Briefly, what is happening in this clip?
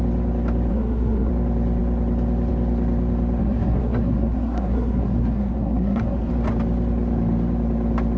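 Diesel engine of an International 9300 truck running under load.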